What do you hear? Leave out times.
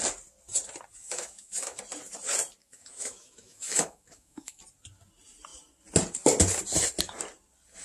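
A toddler eating a banana.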